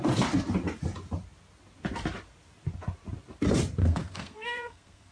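Scuffling and several dull thumps as a mother cat holds down and grooms a kitten on a tatami mat, then one short cat meow near the end.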